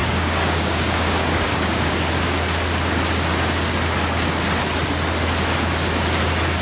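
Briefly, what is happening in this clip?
Water of a boat's bow wave rushing and splashing past the hull as it moves, a steady noisy rush with a constant low hum underneath.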